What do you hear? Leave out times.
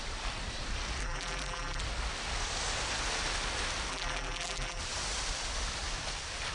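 Strong wind buffeting the microphone in gusts, over the steady wash of surf and choppy waves.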